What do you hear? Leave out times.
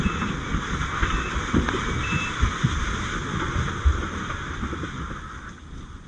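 Fire hose stream spraying with a steady hiss as water rains down, with scattered low knocks and thuds.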